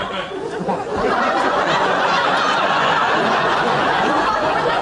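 Audience laughing, many voices together, swelling about half a second in and holding.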